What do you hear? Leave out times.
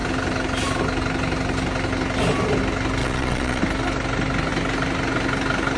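Forland dump truck's diesel engine running steadily at low revs as the truck creeps forward.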